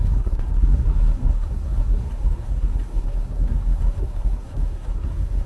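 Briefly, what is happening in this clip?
Car cabin sound.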